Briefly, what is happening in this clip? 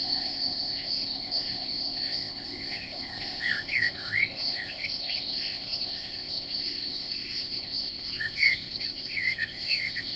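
Crickets chirring continuously at a high pitch, with scattered short bird chirps over them.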